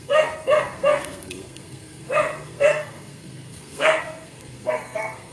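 A dog barking, about eight short barks in small groups of two or three.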